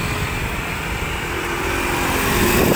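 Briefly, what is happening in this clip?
Wind buffeting the microphone with a low rumble.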